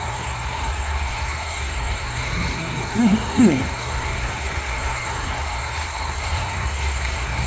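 Electric heat gun blowing steadily, a constant rushing hiss with a low hum, aimed at an aluminium motor side cover to heat it until the steel bearing pressed into it comes loose. About three seconds in, a person makes a brief wavering vocal sound.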